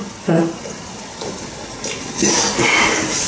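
Wet chewing and mouth sounds of people eating burgers, soft and close, heard mostly in the second half after a short murmured "mm-hmm" at the start.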